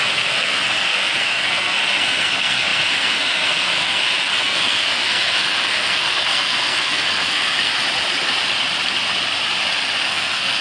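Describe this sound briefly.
Water pouring from a rock waterfall into a garden pond: several thin falls splashing onto the pond surface in a steady, even rush.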